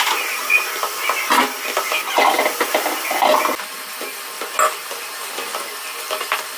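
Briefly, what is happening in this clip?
A hand rubbing and squeezing flour, ghee and warm water into a crumbly dough in a stainless steel plate: a dry, crackly rustling with a few sharp knocks and scrapes against the steel.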